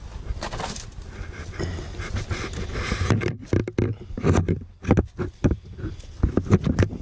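Footsteps crunching through dry leaves, an uneven run of steps through the second half.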